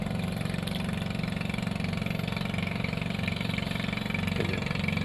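A small engine idling steadily: a low, even hum with a fast regular pulse.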